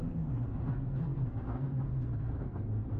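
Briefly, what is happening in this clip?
Škoda Fabia Rally2 Evo's 1.6-litre turbocharged four-cylinder engine heard from inside the cabin, its revs climbing and dropping again and again as the car accelerates, brakes and shifts through low gears in tight corners.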